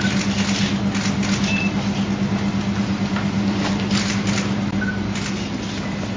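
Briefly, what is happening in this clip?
Camera shutters clicking irregularly as press photographers shoot a posed cheque handover, with a steady low hum underneath.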